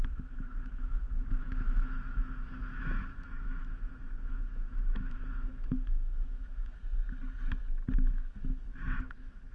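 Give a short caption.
Steady rush of wind over the camera's microphone and edges scraping over groomed snow on a downhill run.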